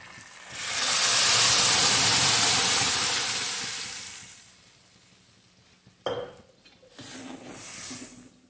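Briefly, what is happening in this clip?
Cooked toor dal poured into a hot kadhai of ghee-fried onion, tomato and chillies.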